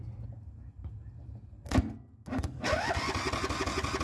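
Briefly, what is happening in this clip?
Pliers bridged across the two terminals of a riding mower's starter solenoid.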